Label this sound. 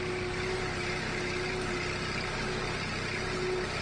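tractor engine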